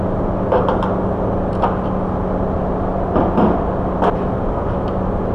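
A handful of short clicks and clunks of hard plastic door parts being handled and set down, over a steady background hum.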